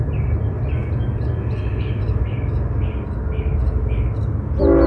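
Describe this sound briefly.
Approaching Norfolk Southern freight train: a low rumble throughout.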